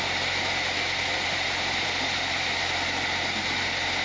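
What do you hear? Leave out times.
Malwa maize thresher running steadily, threshing the husked corn cobs tipped into its hopper: an even, unbroken mechanical din with a constant low hum.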